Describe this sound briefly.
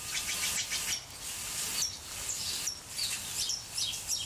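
Steller's Jays calling: harsh calls over and over, several of them in rapid rattling series, over a low steady rumble.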